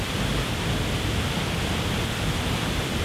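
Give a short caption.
A waterfall crashing into its plunge pool: a steady, unbroken rush of falling and churning water, deepest and heaviest in the low end.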